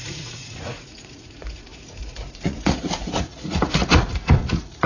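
Knife cutting through grilled, crusty arais on a wooden cutting board: a quick run of crunches and knocks in the second half.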